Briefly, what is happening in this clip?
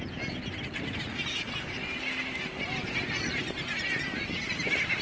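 A flock of seabirds, gulls among them, calling over and over as they dive onto the water in a feeding frenzy.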